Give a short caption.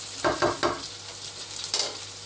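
Schupfnudeln frying in oil in a nonstick pan: a steady sizzle.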